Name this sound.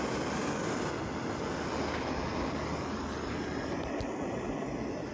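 gas torch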